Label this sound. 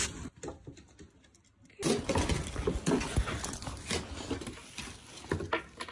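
dog footsteps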